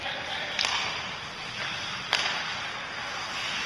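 Two sharp cracks of hockey sticks striking the puck, about a second and a half apart, each ringing out in the rink over steady background noise.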